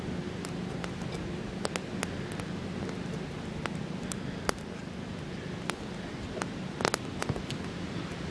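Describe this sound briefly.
Small wood campfire crackling, with irregular sharp pops and snaps over a steady low rush.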